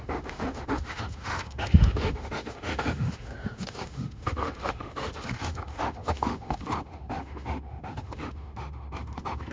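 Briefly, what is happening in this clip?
German Shepherd panting hard and fast while tugging on a ball-on-rope toy.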